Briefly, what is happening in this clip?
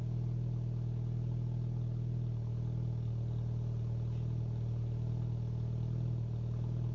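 Volkswagen Golf GTI's turbocharged four-cylinder, fitted with an EFR 7163 turbo and a 3-inch turbo-back exhaust with race cat and no resonator, idling steadily through the exhaust after a cold start.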